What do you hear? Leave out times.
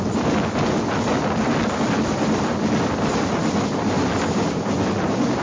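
Wind buffeting the microphone held out of the carriage window of a steam-hauled train running at speed, over the train's steady running noise.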